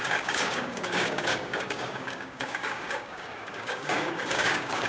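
Rapid, irregular plastic clicking and clattering from a Stiga Play Off table hockey game being played: rods pushed and twisted, plastic figures knocking together and against the puck and boards.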